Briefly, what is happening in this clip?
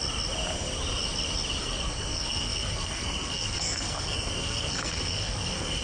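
Steady chorus of insects such as crickets: several high-pitched, finely pulsing trills layered over a low background rumble, with a few faint clicks here and there.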